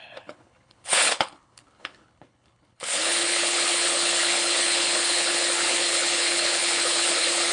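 Cordless drill spinning a Ford 289 V8 distributor's shaft through a long extension, running at one steady speed from about two and a half seconds in; it drives the points open and closed so the dwell can be read. A couple of short handling knocks come before it.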